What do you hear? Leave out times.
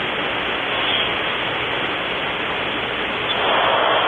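Steady hiss of static.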